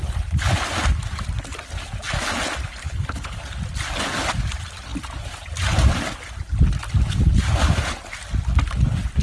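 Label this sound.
water splashing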